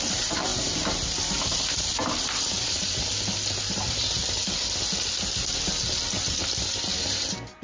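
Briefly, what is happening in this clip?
Chopped vegetables frying in butter in a non-stick grill pan, a steady sizzle, while a wooden spatula stirs them with irregular scrapes and taps against the pan.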